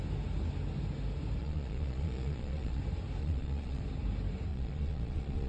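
Electric rack-railway train running, a steady low rumble heard from inside the carriage.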